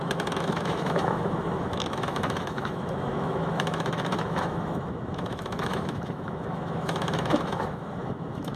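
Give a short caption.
A fishing boat's engine running steadily with a rapid pulsing beat.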